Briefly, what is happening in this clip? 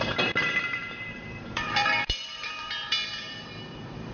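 Workshop noise from work on a trailer concrete pump: a steady low hum under scattered metal clanks and knocks of tools on the machine.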